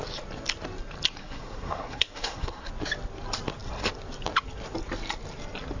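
Close-miked chewing of slippery mung-bean jelly sheets (fenpi) stir-fried with egg, with many irregular wet mouth clicks and smacks.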